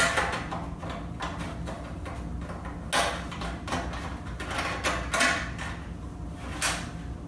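About half a dozen sharp clicks and knocks from hands handling parts of a mini bike, the loudest about three seconds in, over a low steady hum.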